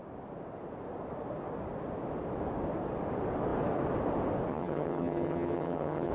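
A low, rushing, wind-like rumble of sound-design ambience that fades up from nothing and keeps growing louder, with no distinct events in it.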